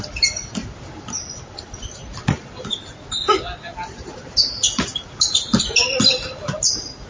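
A basketball being dribbled on an outdoor hard court, with irregular bounces, the loudest about two and a half seconds in. Sneakers squeak briefly on the court surface between the bounces.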